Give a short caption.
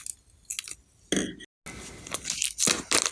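Glossy slime and a plastic piping bag being handled: short sticky clicks and pops with crinkly stretches.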